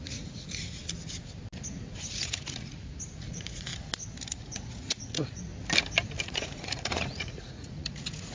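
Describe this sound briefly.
Scattered light clicks, taps and rustles of thin bamboo sticks and string being handled and fitted together.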